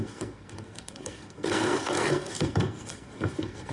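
A knife blade cutting open a cardboard box along its taped seams: a few small clicks, then a longer scraping slice about one and a half seconds in, followed by a couple of sharp cuts and box-handling knocks.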